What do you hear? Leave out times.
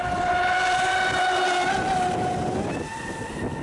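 Electric RC racing boat running flat out, its motors giving a pitched whine.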